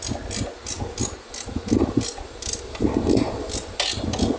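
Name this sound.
ratchet wrench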